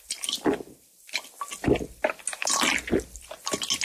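Close-miked gulping and swallowing as beer is drunk from a can: a run of short, irregular swallows with brief pauses between them.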